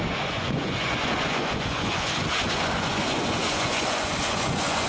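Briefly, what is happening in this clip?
Airbus A320-family twin-jet airliner on final approach, its jet engines giving a loud, steady rush of noise.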